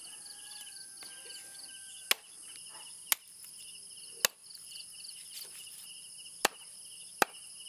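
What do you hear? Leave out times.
A large knife chopping raw chicken on a wooden tree-stump block.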